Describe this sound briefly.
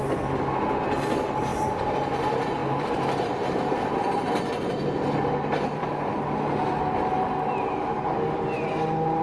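Toyohashi Railway streetcar running through the street.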